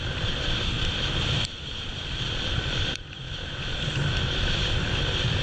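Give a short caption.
Quad bike (ATV) engine running under way across rough ground, with heavy wind buffeting on the microphone.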